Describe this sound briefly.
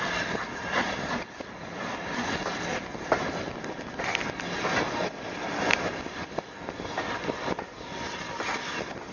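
Wheels of a railway passenger coach running on the track, heard from an open carriage window.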